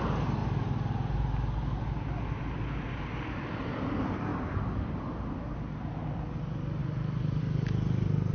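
Road traffic passing close by: motor scooters and a car going past, their engine and tyre noise swelling as each one goes by. A single sharp click comes near the end.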